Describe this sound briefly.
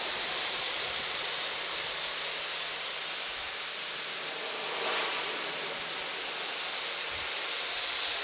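Electric pressure washer's high-pressure water jet spraying steadily against vinyl siding, rinsing off degreaser, with a faint steady motor hum underneath.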